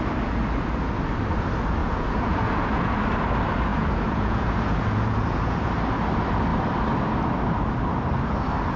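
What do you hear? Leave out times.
Road traffic.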